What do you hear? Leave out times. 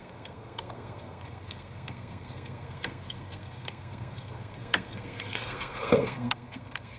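Small metal parts and hand tools clinking, tapping and scraping while the flywheel and ignition parts of a Remington SL-11 A chainsaw are refitted by hand.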